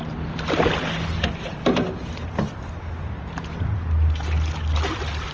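A hooked carp thrashing and splashing at the surface beside the boat as it is brought to the landing net, in several short surges of splashing. A steady low hum runs underneath.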